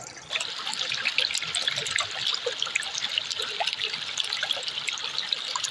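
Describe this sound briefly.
Shallow river water running and trickling over rocks, with small splashes and droplets.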